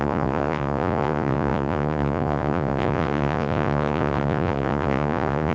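Steady rumble and rush aboard a general cargo ship under way: the ship's engine running, mixed with wind buffeting the microphone.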